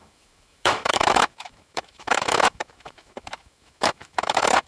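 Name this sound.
hammer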